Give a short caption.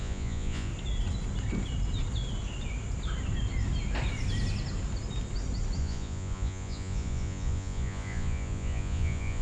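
Guinea pigs feeding, with scattered short high chirps and small clicks over a steady low rumble and a faint steady high whine.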